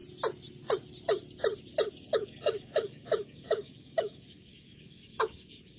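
Watercock calling: a run of about a dozen short notes, each falling in pitch, about three a second. It breaks off a little after four seconds in, and one last note comes near the end.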